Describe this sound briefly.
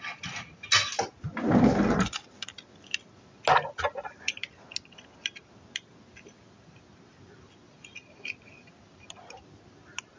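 Toy cars being handled in the hand: scattered light clicks and taps of their plastic and metal parts and wheels.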